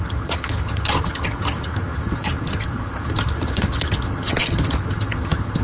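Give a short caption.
Small, newly lit kindling fire of twigs and brush crackling in irregular faint clicks and pops, with a few louder snaps among them.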